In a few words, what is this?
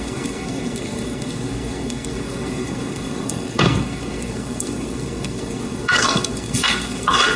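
spoon and pan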